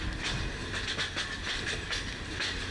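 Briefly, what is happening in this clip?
Passenger train rolling along the track, heard from a coach's vestibule: a steady low rumble of wheels on rails with frequent sharp clicks and rattles.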